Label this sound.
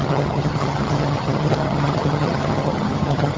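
wind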